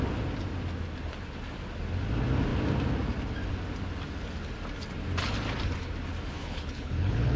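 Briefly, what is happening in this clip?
2018 Toyota Tundra's V8 engine running at low speed on a rough dirt trail.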